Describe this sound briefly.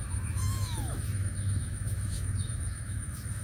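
A few short, faint animal calls.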